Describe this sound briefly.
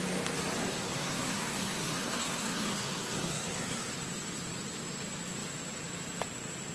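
Steady outdoor background noise with a high, steady whine throughout.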